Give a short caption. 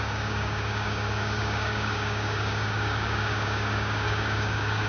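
CAT D6R XL bulldozer's diesel engine running steadily under load as the dozer pushes dirt, a continuous low drone that grows gradually louder as the machine comes closer.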